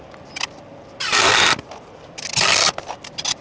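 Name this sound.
power drill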